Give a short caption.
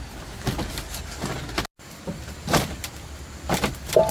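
Irregular light knocks, clicks and rustles of things being handled.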